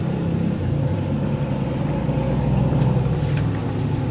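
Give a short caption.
Cotton balls rubbing machine oil across printed bond paper to turn it translucent, over a steady background hum.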